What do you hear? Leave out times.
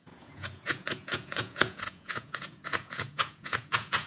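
A cleaver chopping on a plastic cutting board.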